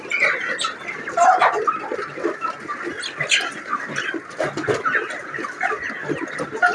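A large flock of broiler chickens feeding: many short, overlapping cheeps and clucks all through.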